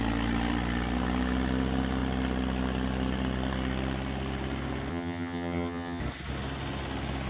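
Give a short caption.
Mahindra 575 DI XP Plus tractor's four-cylinder diesel engine running loud and steady while hauling a fully loaded trolley.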